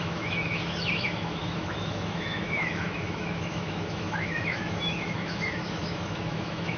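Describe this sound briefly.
Steady low hum of the pellet grill's combustion fan, running slowed by a fan rheostat.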